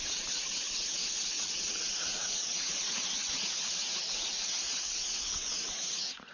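Sawyer permethrin aerosol spray can hissing in one steady spray lasting nearly seven seconds, cutting off near the end.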